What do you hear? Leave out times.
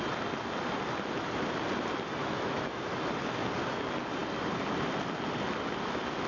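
Flash-flood water rushing over a street and sidewalk.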